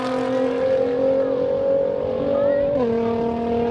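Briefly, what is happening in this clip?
Nissan GT-R's twin-turbo V6 at full throttle on a quarter-mile drag run.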